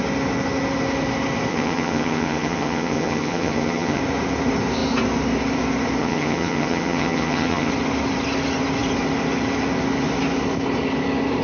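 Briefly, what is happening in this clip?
Flatbed tow truck's engine and hydraulic winch running steadily as a car is pulled up the tilted bed.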